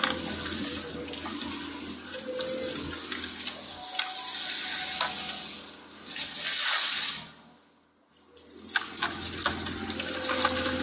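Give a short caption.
Hyundai R220LC-9A crawler excavator heard from inside its cab: the diesel engine running under load with a hissing rush from the hydraulics as the rake bucket rips out brush and roots, with scattered cracks of snapping branches.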